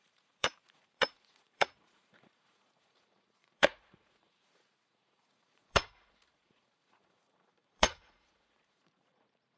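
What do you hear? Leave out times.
Steel splitting wedge being driven into a log with a sledgehammer, metal striking metal with a sharp ringing clang. Three quick lighter taps set the wedge.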